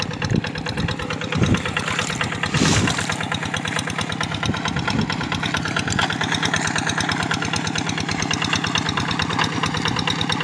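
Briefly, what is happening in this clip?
Kubota RD85 single-cylinder diesel of a two-wheel hand tractor running steadily as it works a flooded rice paddy, growing louder as it comes closer.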